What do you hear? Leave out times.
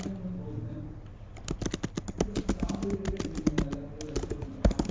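Typing on a computer keyboard: a fast run of key clicks.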